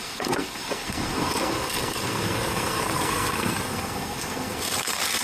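A motor vehicle's engine running, swelling and then fading over a few seconds. It comes between a single knock about half a second in and a short loud rustling clatter near the end.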